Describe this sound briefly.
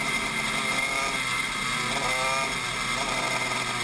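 Honda 125cc two-stroke shifter kart engine at racing speed, heard from onboard. Its pitch rises and falls as the driver accelerates and lifts.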